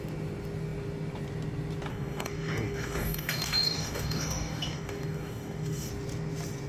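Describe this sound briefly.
Shop counter sounds.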